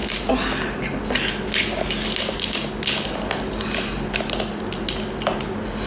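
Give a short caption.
Close-up eating sounds from a large cooked tiger prawn in thick spicy sauce. Its shell and meat are pulled apart by hand with wet squishing and many sharp clicks and crackles, along with chewing, over a faint steady hum.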